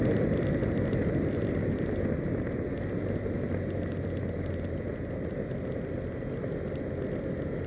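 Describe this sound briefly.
Steady rush of wind and road noise from a moving vehicle, picked up by a camera riding on it, with a low drone underneath and a faint steady whine.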